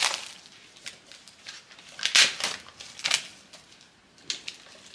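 Plastic packaging crinkling in a few short rustling bursts, the loudest about halfway through, as it is handled and pulled off a new plastic 'granite' chopping board.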